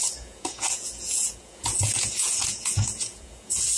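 Hands pressing and patting raw ground beef into a hamburger patty, with plastic wrapping crinkling and rustling in irregular bursts and a few soft pats.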